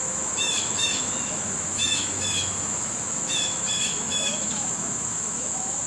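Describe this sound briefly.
Steady high-pitched insect drone, like summer crickets.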